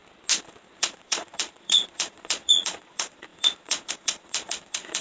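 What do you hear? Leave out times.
Van de Graaff generator sparking.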